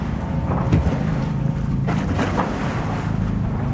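River water lapping and splashing close to the microphone at water level, a steady wash with irregular splashes.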